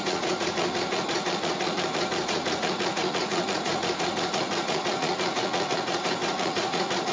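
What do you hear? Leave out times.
CNY E900 computerized embroidery machine stitching a design: a steady, rapid run of needle strokes over the hum of its motor, with no pauses.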